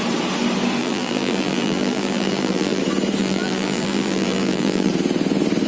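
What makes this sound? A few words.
road roller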